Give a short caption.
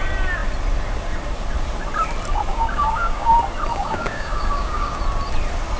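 Wild animal calls: a couple of short, arching, mewing calls.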